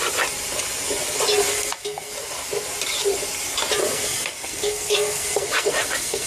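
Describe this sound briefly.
A metal spoon stirs and scrapes raw chicken pieces into a hot chickpea masala in a metal pot, with scattered clicks of the spoon against the pot over a steady hiss of cooking.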